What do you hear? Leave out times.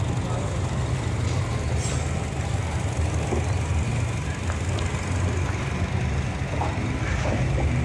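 Honda Jazz GE8's four-cylinder engine idling steadily with its hood open, a low even hum, with a few faint clicks now and then.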